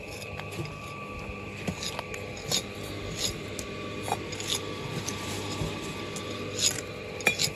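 Scattered light clinks and scrapes of bricklaying: bricks and hand tools knocking and scraping against each other, at irregular intervals over a faint steady hum.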